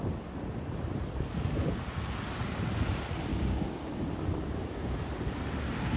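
Floodwater rushing and splashing as a Honda CR-V wades through a flooded road, the wash swelling as the car comes close. Wind buffets the microphone throughout, with a strong low gust near the end.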